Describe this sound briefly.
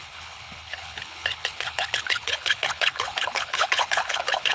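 Raw eggs being beaten with a metal fork in a clay bowl.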